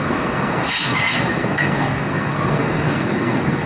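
Three quick metallic clinks of a cooking utensil against cookware about a second in, over a steady background hiss of the street food stall.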